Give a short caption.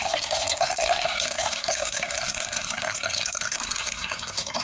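Water running steadily from a tap into a sink.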